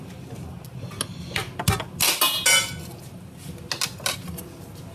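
Kitchen knife blade striking ice and the tiled countertop: a quick run of sharp clicks and knocks about a second in, with a brief scrape of the blade on the tile, then a few lighter clicks about a second later.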